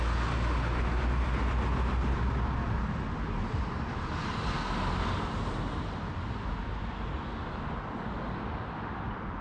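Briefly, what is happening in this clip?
Road traffic: cars passing one after another, their tyre and engine noise swelling and fading.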